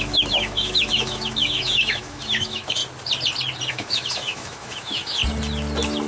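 A brood of three-week-old chicks peeping, many short high calls sliding downward in quick overlapping succession, over a low steady hum.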